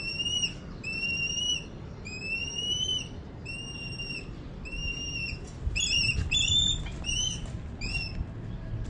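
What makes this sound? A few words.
black kite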